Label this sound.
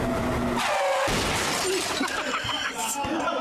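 siren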